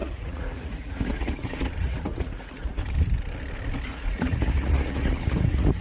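Mountain bike riding over a rocky dirt trail: tyres rolling on dirt and rock, with frequent knocks and rattles as the bike hits bumps, over a low rumble of wind on the microphone.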